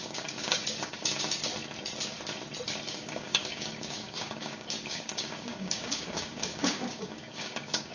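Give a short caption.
A thin stream from a kitchen mixer tap trickles and splashes into a sink.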